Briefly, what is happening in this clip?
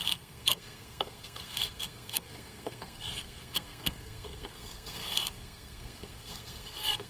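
Mora draw knife shaving an oak handle blank: irregular scraping strokes of the blade through the wood, with short clicks.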